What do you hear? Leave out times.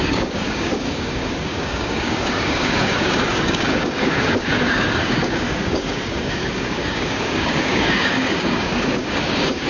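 Passenger coaches rolling past close by, their wheels clacking over the rail joints in an irregular rhythm over a steady rumble.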